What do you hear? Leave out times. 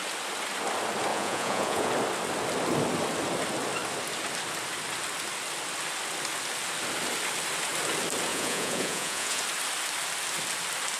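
Steady rain hissing.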